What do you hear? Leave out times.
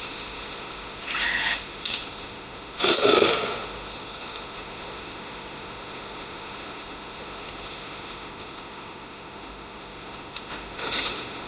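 Eurasian bullfinches feeding on a seed-covered feeder platform: scattered sharp clicks and taps of beaks and feet among sunflower seeds.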